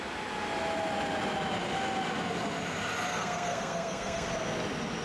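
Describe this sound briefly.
A JR West electric commuter train running past at close range: a steady, loud rumble of wheels on rail.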